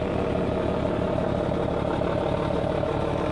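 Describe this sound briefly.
Passenger ship's engines running steadily, an even, unbroken hum.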